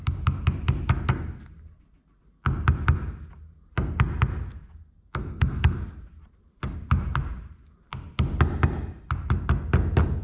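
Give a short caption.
A hammer tapping quickly on an old bearing used as a driver, pushing a new lip seal down into a John Deere mower deck spindle housing toward the bearing below.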